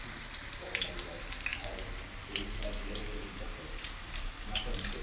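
Unniyappam batter balls deep-frying in hot oil in an appe pan: a steady low sizzle with many small irregular crackles and pops.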